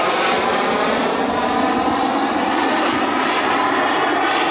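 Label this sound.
model jet turbine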